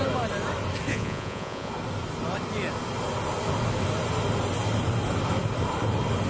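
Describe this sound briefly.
Steady, loud rushing noise with faint, muffled voices now and then.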